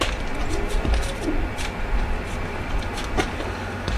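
Plastic net cups clicking sharply a few times as they are handled and pushed into the holes of a PVC pipe. A faint low bird call comes in about a second in.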